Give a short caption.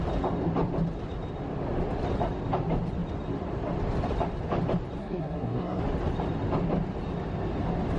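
Electric train heard from inside the car, pulling away and picking up speed.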